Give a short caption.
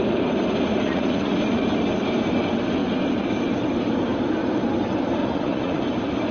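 Formation of nine BAE Hawk T1 jet trainers, each with a single Adour turbofan, flying past as one steady jet rumble that slowly fades as the formation draws away.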